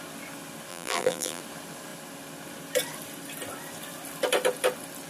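Scattered clinks and knocks of kitchenware being handled, a pan and utensils set down on the stove, about half a dozen short sharp strikes over a faint steady background.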